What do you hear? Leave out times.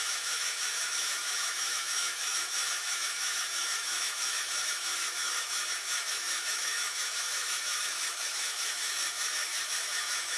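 Homemade gravity-driven generator rig running under load while its lifting wheel is hand-cranked: a loud, steady mechanical whine with several high held tones over a fast rattle from the gearing and drive.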